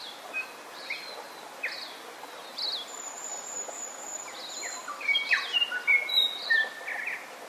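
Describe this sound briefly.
Several songbirds chirping and calling over a faint steady hiss: many short, sharp notes.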